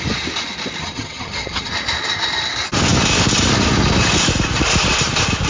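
Wire shopping trolley rolling over car-park asphalt, its basket and wheels rattling hard. It gets much louder about three seconds in as it speeds up.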